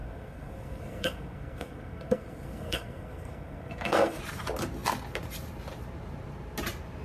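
Cardstock and a scoring board being handled on a craft mat: a few light taps and clicks, with a louder clatter about three and a half seconds in as the paper is slid off and the board is moved away.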